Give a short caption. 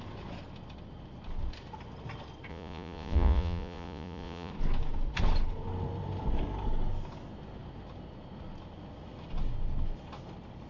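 Cab of a Hobby motorhome on the move.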